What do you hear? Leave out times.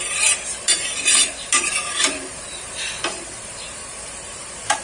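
A metal utensil scraping and clinking against a frying pan and a ceramic plate as cooked chicken feet are lifted out.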